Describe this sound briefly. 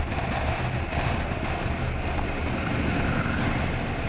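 Steady rush of wind and road noise from a car travelling at motorway speed, heard on a camera mounted outside the car body, with a constant low rumble underneath.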